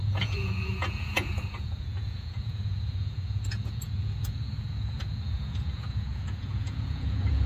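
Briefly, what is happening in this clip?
Scattered metal clicks and taps of a hand wrench working the nuts on a Sumo Springs bottom bracket under a motorhome chassis, over a steady low hum.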